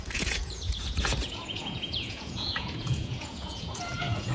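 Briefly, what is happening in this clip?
Small birds chirping again and again.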